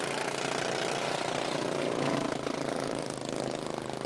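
Several racing lawn mower engines running hard as the mowers lap a dirt track, a dense, steady buzz of overlapping engines that eases a little near the end.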